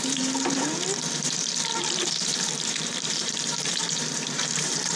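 Breaded white perch fillets frying in hot oil in a pan: a steady sizzle with many small crackling pops.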